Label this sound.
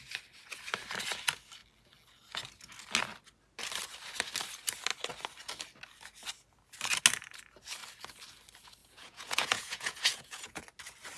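paper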